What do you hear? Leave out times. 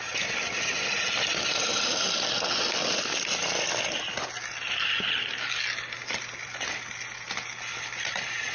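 Battery-powered toy trains running on plastic track.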